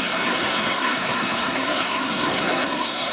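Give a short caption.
Gas blowtorch flame burning with a loud, steady rush as it heats a brass bracket joint for brazing.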